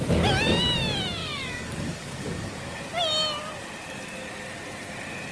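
Cat meows: one long meow falling in pitch, then a shorter one about three seconds in.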